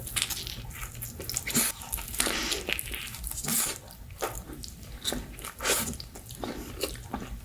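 Close-up eating sounds of a person biting into a slice of pizza and chewing: the crisp crust crunches and crackles in quick repeated bites. The crunching cuts off suddenly near the end.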